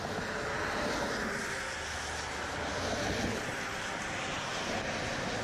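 Traffic passing on a rain-wet road: a steady tyre hiss with a low rumble underneath.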